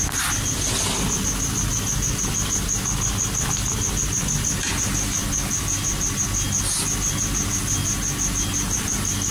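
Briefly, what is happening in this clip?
An insect chirring in a steady, fast, high-pitched trill.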